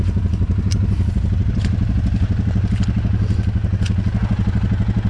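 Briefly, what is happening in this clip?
ATV engine running at a steady low speed as the quad crawls through a mud hole, a pulsing engine note with a few sharp clicks and clatters over it.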